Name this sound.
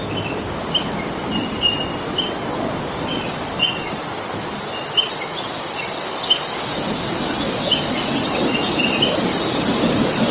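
birds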